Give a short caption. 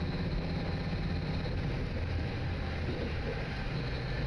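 Steady running noise of a diesel railcar heard from inside the cabin: a low engine hum with the rumble of the train on the rails.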